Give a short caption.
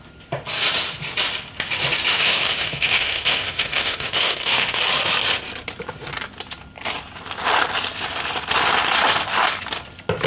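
Wax-paper sandwich sheets crinkling as they are handled and pressed over the tops of jars.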